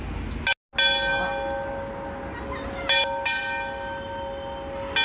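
Hindu temple bell struck several times at uneven intervals, each stroke ringing on with a clear metallic tone that slowly fades.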